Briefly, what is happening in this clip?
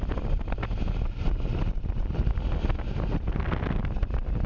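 Wind buffeting the microphone of a moving motorcycle, over the steady rumble of the bike and its tyres on the road.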